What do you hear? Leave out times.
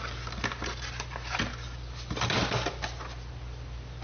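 Clear plastic blister packaging crinkling and clicking as it is handled and a rubber recoil pad is taken out of it: irregular sharp crackles.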